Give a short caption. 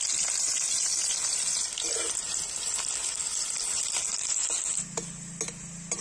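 Sliced onions sizzling in hot oil in an aluminium kadai while a metal spatula stirs them.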